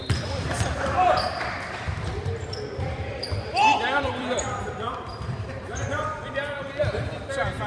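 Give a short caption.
Basketball bouncing on a hardwood gym floor during play, with scattered sharp impacts and players' voices calling out, all echoing in a large gymnasium.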